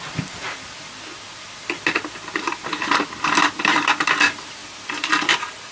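Hands loosening the screw and working the moulded front cover off a Sangamo Weston time switch: light clicks, knocks and scrapes of the case being handled, a few faint ones at first, then a busy run in the middle and a few more near the end.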